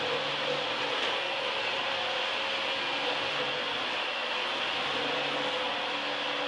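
Upright vacuum cleaner running steadily, a loud even motor-and-airflow noise that switches on abruptly at the start.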